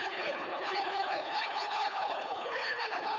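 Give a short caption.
A man speaking into a handheld microphone, amplified over a public-address system.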